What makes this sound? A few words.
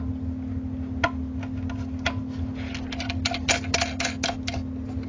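clicks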